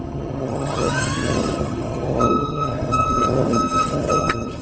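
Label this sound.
reverse alarm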